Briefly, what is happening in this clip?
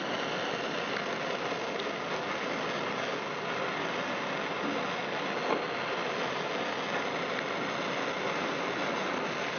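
Handheld gas blowtorch burning with a steady hiss as solder is flowed into a fitting on a steel motorcycle fuel tank.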